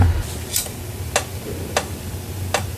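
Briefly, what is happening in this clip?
Scattered light clicks and ticks of small wires, tools and metal parts being handled on a workbench during rewiring. Two spells of low rumble come in.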